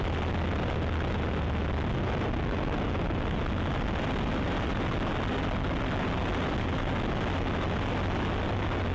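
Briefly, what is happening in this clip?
Motorcycle under way at cruising speed: a loud, constant rush of wind buffeting the microphone, with the engine's low hum beneath it.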